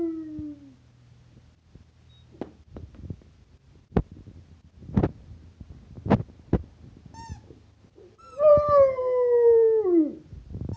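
A Rottweiler howls twice: one long, falling howl at the start and another about eight seconds in, set off by a squeaky toy. Between the howls come short, sharp squeaks from the toy.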